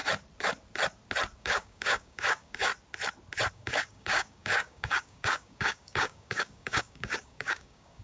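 Graphite pencil scratching on paper in short, even strokes, about three a second, soft and regular like hatching or shading.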